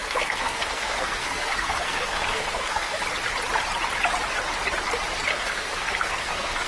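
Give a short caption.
Steady sound of running water, like a flowing stream.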